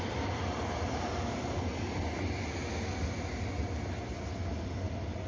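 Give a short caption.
Korail Nuriro electric multiple unit pulling in along a station platform and slowing to a stop.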